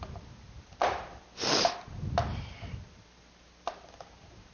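A kitchen knife cutting green beans on a cutting board: a few separate sharp knocks of the blade meeting the board, the loudest about a second in. A short swish follows just after it.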